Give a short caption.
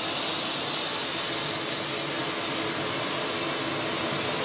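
Roller flour mill machinery running, a steady rushing whir that is brightest in the high range, with a faint hum beneath.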